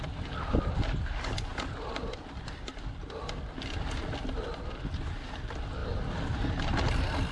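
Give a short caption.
Mountain bike rolling fast over a dirt forest trail: wind buffeting the microphone, with the tyres on dirt and the bike rattling over bumps in many short knocks.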